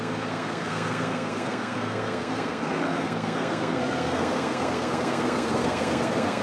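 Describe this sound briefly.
Tractor engine running steadily while towing a bale chaser across a stubble field.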